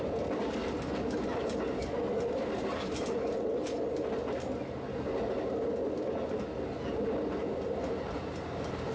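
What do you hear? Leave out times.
WT3000 diesel railcar running along the line: a steady engine and running drone with clickety-clack and frequent short clicks and rattles from the wheels and fittings.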